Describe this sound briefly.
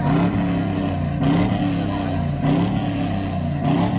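Truck engine being revved over and over.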